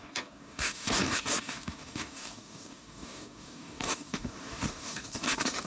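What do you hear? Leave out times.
Scattered knocks, clicks and rustling from a handheld phone being moved about and a person shifting on their feet.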